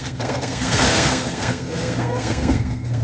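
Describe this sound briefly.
Packaging rustling and crinkling as items are handled and unpacked, in uneven bursts with a few light clicks.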